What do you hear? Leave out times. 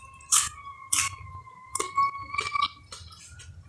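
A person chewing a mouthful of food close to the microphone.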